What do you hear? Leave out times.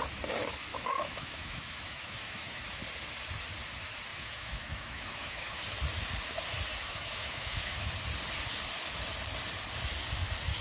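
Chicken, onions and red peppers sizzling steadily in a GSI Pinnacle non-stick frying pan over a twig fire in a Lixada folding wood stove.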